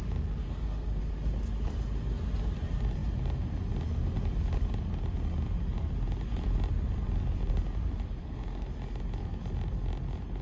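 A car driving slowly through city traffic: a steady low rumble of engine and road noise.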